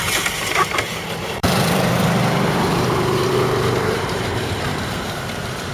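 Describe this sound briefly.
Push reel mower's blades spinning through grass as it is pushed, a steady whirr that fades gradually as the mower moves away.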